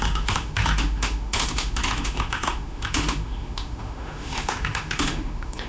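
Typing on a computer keyboard: quiet, irregular key clicks, several a second, thinning out in the middle and picking up again near the end.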